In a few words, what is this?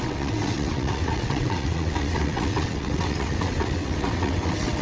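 freight train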